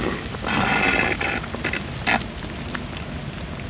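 A metal spoon stirring and scraping against the inside of a clay pot of curry. There is a rasping scrape about a second in, then a short sharp knock against the pot.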